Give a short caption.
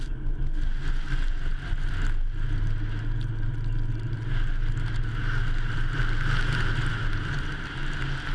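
Ford F-150 pickup driving on a snow-covered road, heard from a camera mounted on its hood: a steady low rumble of engine and tyre noise, with the engine hum shifting in pitch several times as the truck's speed changes.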